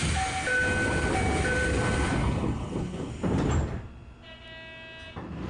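Toei 5300 series train's sliding doors rushing shut, with a two-note door chime ringing twice over the noise and the doors thudding closed about three and a half seconds in. Then a short buzzing tone and a falling whine follow.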